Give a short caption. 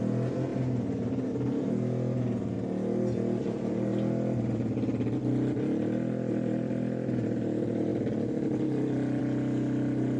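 Engine of a 150 cc single-cylinder racing underbone motorcycle running at a steady raised idle while it is warmed up before practice.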